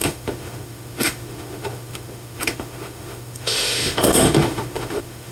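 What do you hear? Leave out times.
Small metal clicks and clinks as a wrench works the hex nuts and washers off the potentiometer shafts of a Pioneer DJM-400 mixer's top plate, and the loose parts are set into a metal tray. The clicks come irregularly.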